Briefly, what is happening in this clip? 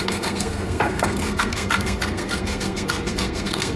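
Scissors cutting a temporary tattoo's paper sheet: a steady run of small snips and paper scraping, with a few sharper clicks of the blades.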